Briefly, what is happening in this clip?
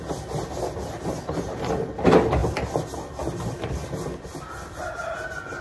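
Hand scrubbing and rubbing on the outside of a large blue plastic drum as it is cleaned.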